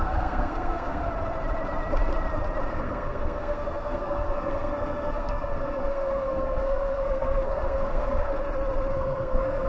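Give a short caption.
Electric dirt bike motor whining while riding.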